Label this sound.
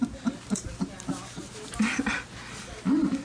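laughter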